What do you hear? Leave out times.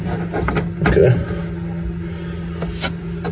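Hands handling electrical wires and crimp spade connectors against a wooden panel: light rustles and knocks.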